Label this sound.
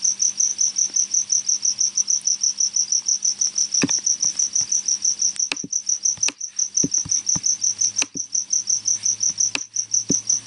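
insect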